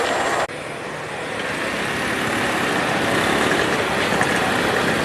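Steady running of an idling diesel locomotive, with a brief dropout just under half a second in.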